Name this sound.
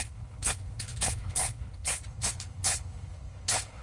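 spray paint can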